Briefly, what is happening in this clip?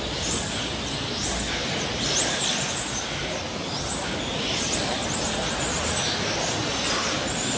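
Electric 1/10-scale front-wheel-drive RC touring cars, Serpent X20 FWD among them, racing past: repeated high motor whines rising and falling in pitch as the cars accelerate and brake through the corners, over a steady hiss.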